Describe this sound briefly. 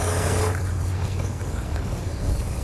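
Aerosol spray-paint can: a quick clicking rattle as it is shaken.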